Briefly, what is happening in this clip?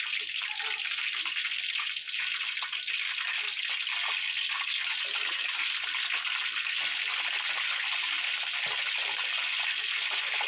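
Flour-coated chicken pieces deep-frying in hot oil in a wok.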